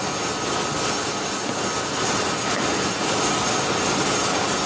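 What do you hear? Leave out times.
Chef's knife slicing through a raw potato and knocking on a plastic cutting board, with a few sharp taps as the blade reaches the board, over a steady background hiss.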